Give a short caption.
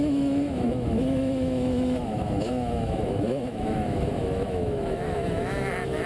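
1989 Honda CR250R single-cylinder two-stroke engine running hard under race load, its pitch repeatedly rising and falling with the throttle through corners and a climb.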